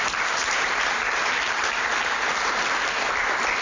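An audience applauding steadily, a dense even patter of many hands clapping.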